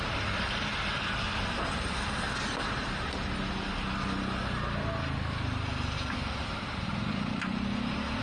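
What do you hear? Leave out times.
Steady rumble of road traffic, with a few faint clicks.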